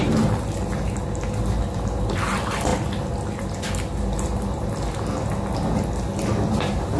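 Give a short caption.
Wooden spatula stirring thick, simmering pork dinuguan in a metal wok.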